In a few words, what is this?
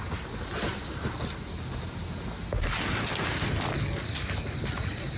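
insects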